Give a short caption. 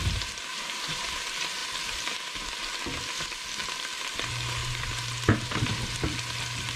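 Chopped garlic sizzling steadily in hot olive oil in a stainless steel pot, stirred with a silicone spatula that now and then scrapes or taps against the pot; the garlic is still pale, frying toward golden brown.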